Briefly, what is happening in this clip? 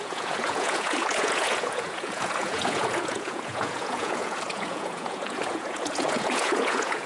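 Small waves washing in on a sandy beach.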